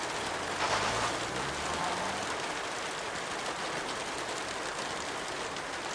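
Steady rain falling, an even hiss with no break. A faint low hum rises in pitch about half a second in.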